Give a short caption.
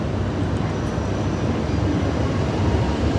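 Tohoku Shinkansen E5-series bullet train pulling out past the platform at close range: a steady rush of running noise over a low rumble, growing slowly louder as it picks up speed.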